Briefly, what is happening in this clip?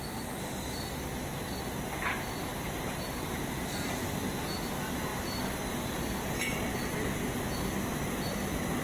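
Cable-factory machinery running: a steady mechanical drone that grows slightly louder, with a faint regular ticking and a couple of light clicks.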